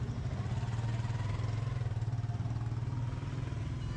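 A vehicle engine running close by: a steady low hum that grows louder in the middle and then eases off a little.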